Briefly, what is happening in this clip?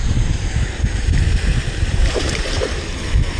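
Wind rumbling on the microphone, with water sounds and a few sharp clicks or splashes while a hooked bass is fought on the line.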